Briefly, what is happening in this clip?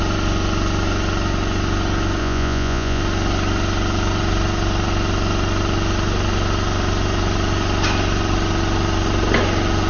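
Steady electric motor hum at the sewing-machine workstation, with a few sharp clicks from the machine being handled.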